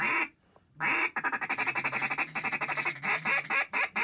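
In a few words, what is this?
duck call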